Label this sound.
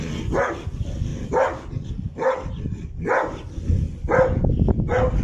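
dog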